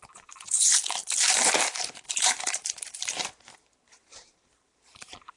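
Foil Pokémon booster-pack wrapper being torn open, with loud crinkling and tearing for about three seconds. A few light clicks of the cards being handled follow near the end.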